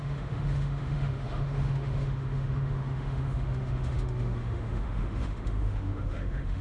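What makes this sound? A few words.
van engine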